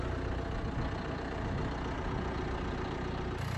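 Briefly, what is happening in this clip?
John Deere 5065E tractor's diesel engine running steadily, heard from the driver's seat.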